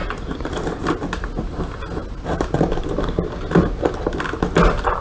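Front differential assembly of a Traxxas X-Maxx RC truck being worked loose by hand: faint rustling and scraping of the parts, with two sharper clicks about a second apart near the end.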